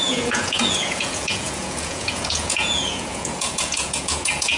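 Hot cooking oil sizzling in a wok as fried battered tofu is lifted out on a wire spider strainer, with sharp pops and crackles that come thick and fast in the last second or so.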